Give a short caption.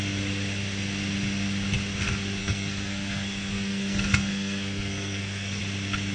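Jump plane's propeller engines droning steadily inside the cabin, with wind noise coming through the open door and a few small knocks.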